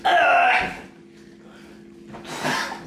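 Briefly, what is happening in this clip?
A man gagging and retching into a plastic bag.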